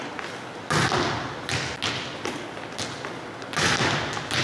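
Volleyballs being hit and bouncing on a hardwood gym floor: a series of sharp smacks, each ringing on in the large gym, the two loudest about a second in and near the end.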